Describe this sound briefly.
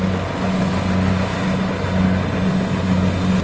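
Kubota DC-70 Plus rice combine harvester running steadily under load while cutting and threshing: a steady engine hum with the noise of its working machinery on top.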